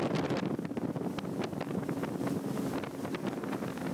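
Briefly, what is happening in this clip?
Motorboat under way: the engine runs steadily beneath rushing, splashing water off the hull, with wind buffeting the microphone.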